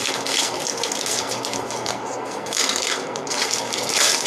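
A trading card pack's wrapper being torn open and crinkled by hand in irregular rustles, with louder tearing bursts about three and four seconds in.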